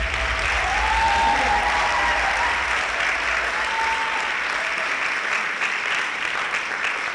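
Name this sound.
audience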